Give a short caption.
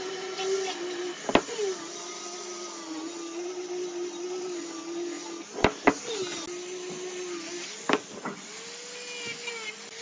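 Handheld electric angle grinder with a sanding disc running and sanding wood, its whine wavering and dipping in pitch as the disc is pressed into the wood. A few sharp knocks are heard along the way.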